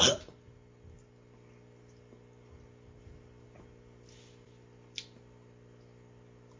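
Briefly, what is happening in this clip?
A man coughing from the burn of a 9-million-Scoville chili extract chocolate.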